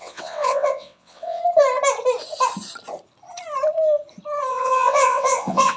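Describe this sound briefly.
A high-pitched voice babbling in short phrases with brief pauses between them, like a small child's.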